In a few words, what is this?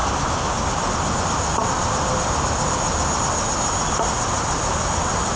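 walking stick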